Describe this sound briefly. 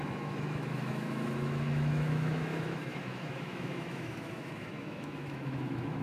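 Rover 3500S's 3.5-litre V8 engine pulling the car round a circuit, heard from inside the car. The engine note climbs under acceleration several times and eases off in between.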